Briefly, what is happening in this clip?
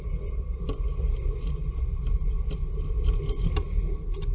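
A steady low rumble, with scattered light taps and scratches of a blue tit's claws on the wooden nest box as it lands at the entrance hole and climbs in.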